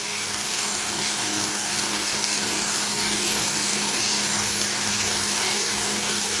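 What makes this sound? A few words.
coolant pump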